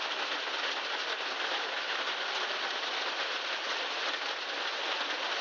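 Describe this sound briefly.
Heavy downpour with hail beating down on a garden: a dense, steady hiss.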